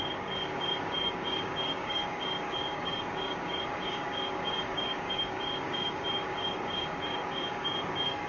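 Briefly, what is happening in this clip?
Oscilloscope beeping.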